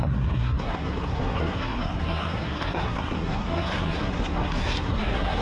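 Water lapping and splashing against the hull of a small sailing dinghy under way, with wind on the microphone and small knocks from the boat. A low steady hum stops about half a second in.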